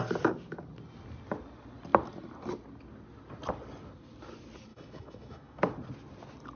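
Bowl of cereal with milk being eaten: a metal spoon clicks and scrapes against a plastic bowl, with crunching and chewing, in scattered sharp clicks about a second apart.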